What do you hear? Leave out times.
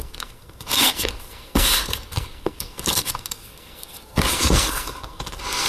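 Cardboard box being handled and its packing tape slit and torn open, with rasping tape and cardboard scrapes and a few knocks of the box on the table.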